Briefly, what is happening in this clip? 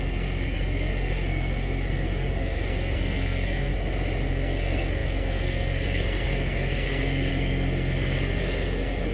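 Cat 349F hydraulic excavator's six-cylinder C13 diesel running steadily under working load as it digs and swings its boom. Its low engine note shifts now and then as the load changes.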